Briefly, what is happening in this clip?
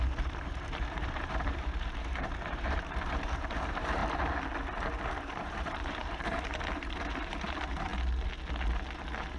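Scott Spark Comp full-suspension mountain bike rolling fast down a loose gravel track: tyres crunching and crackling over stones, the bike rattling, under a constant low rumble as heard from a camera mounted on the bike.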